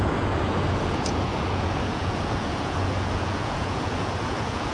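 Steady rush of river water pouring through a spillway, with a low wind rumble on the microphone. A single faint tick sounds about a second in.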